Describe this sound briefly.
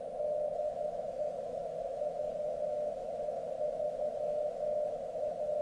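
The VE3WCC 23-centimetre amateur radio beacon, received on an RTL-SDR dongle with SDR# in upper sideband: its carrier comes through as a steady tone of about 600 Hz. The tone sits in a narrow band of receiver hiss.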